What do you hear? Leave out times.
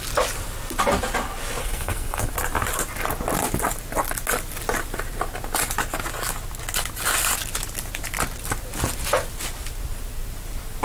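Hands tearing open a sealed Topps Museum Collection cardboard pack box and handling the foil-wrapped card pack inside: a run of irregular rips, crinkles and small clicks.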